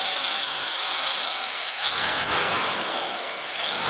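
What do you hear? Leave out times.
Pink grinding stone spinning in a drill chuck, grinding the steel of a rusty knife blade to reshape its chipped, broken edge: a steady grinding hiss with a faint high whine.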